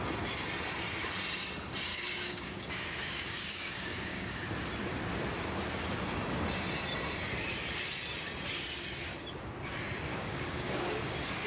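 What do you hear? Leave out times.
Freight cars of a CSX train rolling past close by on curved track: loud, steady rumble and rattle of steel wheels on rails, with thin high wheel squeal coming and going.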